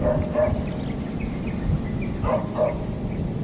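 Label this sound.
monkey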